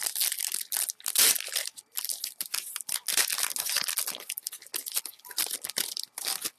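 A foil 2008 Upper Deck Timeline baseball card pack being torn open and its wrapper crinkled in the hands: a run of sharp crackling rustles, the loudest tear about a second in.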